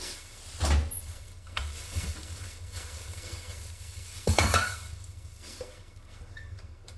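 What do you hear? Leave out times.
Kitchen items being handled and set down.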